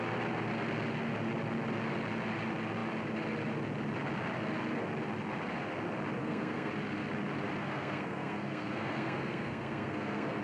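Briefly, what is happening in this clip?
Propeller-driven warplane engines droning steadily.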